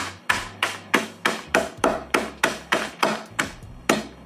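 A wooden rolling pin beating Doritos tortilla chips in a zip-top plastic bag on a wooden cutting board, crushing them to a coarse crumb. The strikes come sharp and steady, about three a second.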